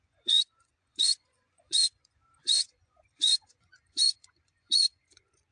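Grey francolin calling: seven short, high-pitched calls in an even series, about one every three-quarters of a second, stopping about four and a half seconds in.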